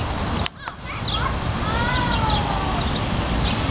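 Birds chirping and calling over a steady low rumble outdoors. The sound drops out briefly just under a second in.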